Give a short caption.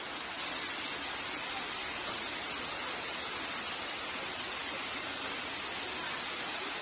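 Small waterfall running down a rock face, a steady, even rush of falling and splashing water.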